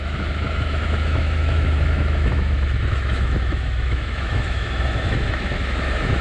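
Riding noise from a Honda NC750X motorcycle on a gravel road: wind rushing over the camera's microphone over the low, steady drone of the engine. It cuts off suddenly near the end.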